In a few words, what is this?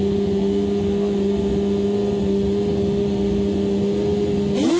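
motorcycle engine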